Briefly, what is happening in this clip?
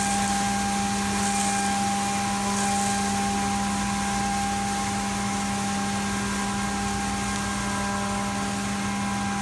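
Haas UMC-750SS five-axis mill face milling with a 3-inch Kennametal Stellram shell mill, its spindle at 12,000 RPM making a steady hum while the cutter sweeps a spiral over the turning table.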